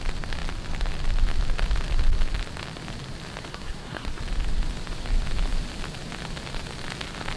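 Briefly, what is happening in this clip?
Heavy rain falling and splashing, a dense even hiss full of fine drop ticks.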